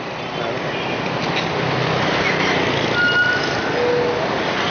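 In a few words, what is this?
street traffic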